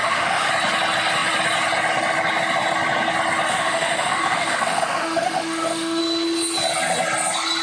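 Mini hobby table saw running with a steady motor whine while a wooden dowel is fed through the blade to shave about 2 mm off its top. Near the end the saw is switched off and the whine falls in pitch as the blade spins down.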